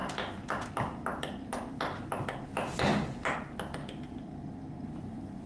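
Ping-pong rally sounds: sharp, hard clicks about three a second. About two and a half seconds in comes one louder click, followed by a run of quicker, fading ticks like a ball bouncing to rest.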